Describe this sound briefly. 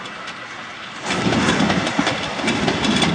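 Two coupled electric locomotives, a Siemens Vectron and an ET21, running light through the station.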